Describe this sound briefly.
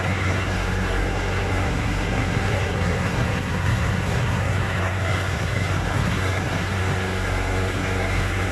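Farm tractor engine running steadily with a deep, even hum while working a field.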